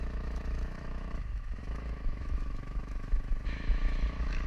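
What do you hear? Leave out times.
Yamaha YZ450F four-stroke single-cylinder dirt bike engine running under way, its revs rising and falling as the bike is ridden. Heavy wind buffeting on the microphone and a few sharp knocks.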